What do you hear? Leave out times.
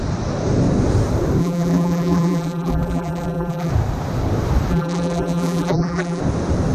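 Loud, steady rush of high-flow class IV whitewater rapids around a packraft, with waves breaking and spray hitting the boat and camera. The noise drops out briefly a few times.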